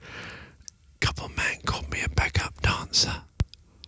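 A man whispering rap lyrics right into a studio microphone, ASMR-style. A breathy hiss comes first, then about two seconds of quick whispered words with lip and mouth clicks, and one sharp click near the end.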